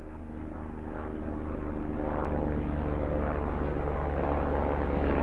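Propeller aircraft engine running steadily, fading in and growing louder.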